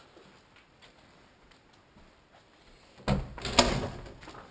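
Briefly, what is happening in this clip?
Footsteps and a few light knocks on a debris-strewn floor.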